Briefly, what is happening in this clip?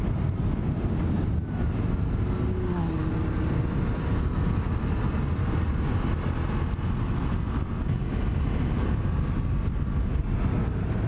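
Motorcycle being ridden at road speed, heard from a helmet-mounted camera: loud, steady wind rush over the microphone, with the engine's note faintly rising and falling beneath it.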